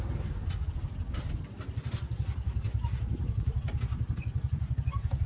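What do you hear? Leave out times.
Single-cylinder 24-horsepower diesel engine of a công nông farm truck running under load as the truck creeps along carrying sand.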